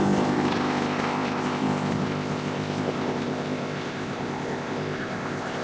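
Small engines of several racing karts running as the pack passes along a distant part of the track. The engine note fades a little after about a second into a steady hum.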